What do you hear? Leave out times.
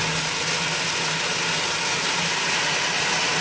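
EcoJet's helicopter gas-turbine engine running.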